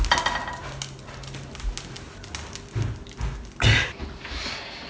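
A few knocks and scrapes of a metal spatula on a stovetop griddle, the loudest about four seconds in, over faint sizzling of food frying.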